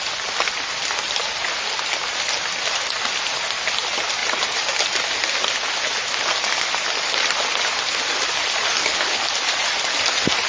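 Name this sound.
ambient noise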